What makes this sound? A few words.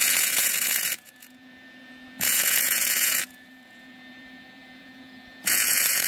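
welder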